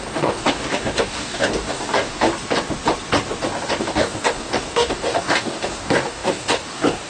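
Quick, irregular clicks and taps, about three a second, from a hand tool working at the thin plastic wall of a shower stall. They stop shortly before the end.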